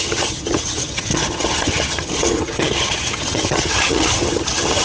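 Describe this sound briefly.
Hands crushing and squeezing blocks of baking soda.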